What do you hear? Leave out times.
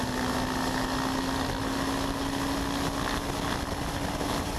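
Quad bike's engine running at road speed, its pitch drifting slowly up and down with the throttle, under a heavy rush of wind on the microphone.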